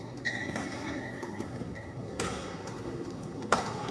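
Shuttlecock struck by badminton rackets three times in a rally, sharp cracks about one and a half to two seconds apart. A high squeak of court shoes runs through the first half.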